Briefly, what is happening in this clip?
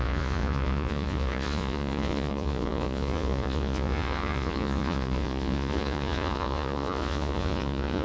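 Mountain bike rattling and clicking over a rocky trail.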